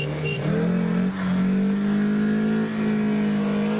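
Two short high beeps of the start signal, then a car engine revving hard on the launch of a drag race: the pitch climbs about a second in and then holds steady and high under full throttle.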